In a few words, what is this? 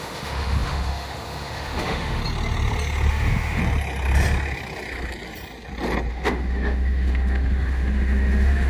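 truck engine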